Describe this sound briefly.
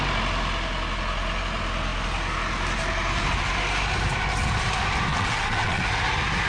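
Diesel engine of an LKT 81 Turbo forestry skidder running steadily under way.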